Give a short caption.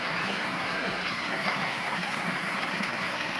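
A shallow creek flowing over a sandy, stony bed: a steady rushing water sound, with a single small click late on.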